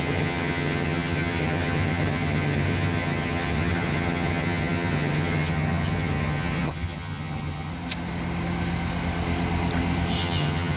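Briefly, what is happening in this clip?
Engine of a road-construction machine running steadily at a constant speed.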